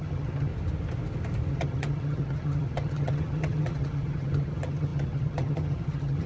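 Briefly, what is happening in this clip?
Steady low rumble of a car's engine and tyres, heard from inside the cabin while driving at motorway speed.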